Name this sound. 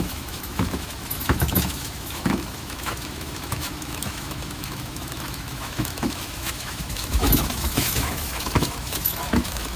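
footsteps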